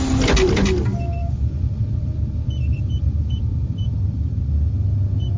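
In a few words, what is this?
whoosh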